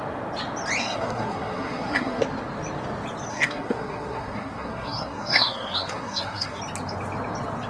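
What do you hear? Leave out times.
Small birds in a mixed aviary chirping and whistling.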